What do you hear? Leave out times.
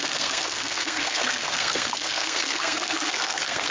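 Shallow stream running fast over and between rocks: a steady, unbroken rush of water.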